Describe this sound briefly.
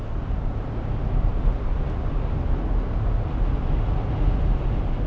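Road noise inside a van's cabin driving at highway speed: a steady low rumble of engine and tyres.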